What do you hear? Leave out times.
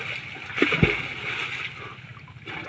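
Water splashing and sloshing against a small wooden boat's hull in three bouts, each with a sharp thump, over a steady low hum.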